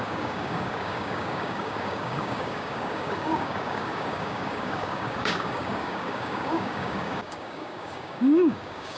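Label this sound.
river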